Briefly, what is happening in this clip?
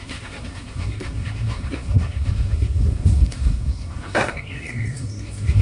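A knife cutting and scraping an iguana carcass on a wooden board: faint clicks and rubbing.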